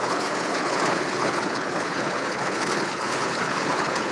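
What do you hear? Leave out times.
Heavy rain falling on a car's roof and windshield, heard from inside the cabin as a steady, dense patter of drops.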